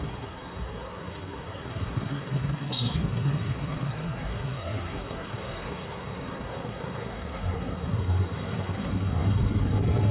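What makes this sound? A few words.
street traffic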